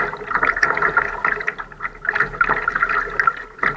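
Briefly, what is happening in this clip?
Water splashing and gurgling against a Laser dinghy's hull, broken by many irregular small taps and clicks.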